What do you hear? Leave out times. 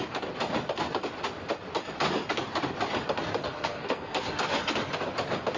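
A Bangladesh Railway diesel locomotive's horn sounds one long, loud blast, dipping briefly a couple of times, as the train approaches.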